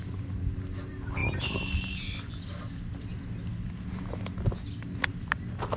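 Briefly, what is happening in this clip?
Outdoor ambience: a steady low rumble under a thin, steady high-pitched tone.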